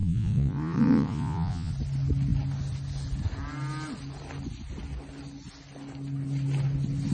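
Cattle calling: one moo about a second in and a higher-pitched call about three seconds in, over a steady low hum.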